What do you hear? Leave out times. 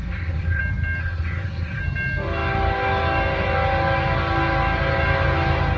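Locomotive air horn on an approaching Canadian National coal train.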